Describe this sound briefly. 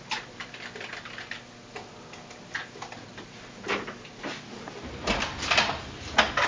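Scattered faint, irregular clicks of a computer keyboard and mouse along with paper handling at a desk.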